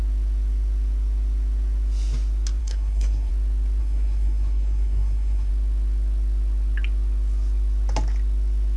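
Steady low electrical hum with a few light clicks: a small cluster about two to three seconds in and another about seven to eight seconds in.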